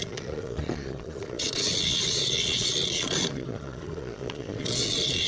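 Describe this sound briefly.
Two-speed lever-drag trolling reel being cranked against a hooked fish, its mechanism whirring in three bursts of high hiss that start and stop abruptly, over a steady low hum.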